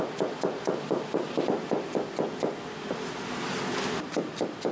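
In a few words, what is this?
knife chopping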